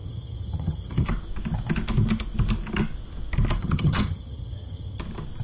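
Computer keyboard keys clicking in irregular, quick presses with short pauses between them.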